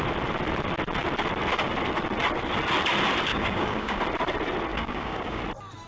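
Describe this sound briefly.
Loud, distorted road and wind noise from a dashcam in a moving car.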